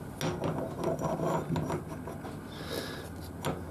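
Metal half-nut parts of a Boxford lathe apron handled and fitted by hand: a sharp metal click about half a second in, then a run of lighter clicks and scrapes, and another click near the end.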